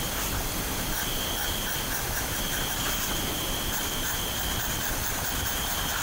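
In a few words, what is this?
pencil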